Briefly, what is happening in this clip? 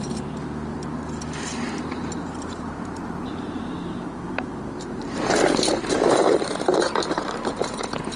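Metal chain fish stringer clinking and rattling as it is handled.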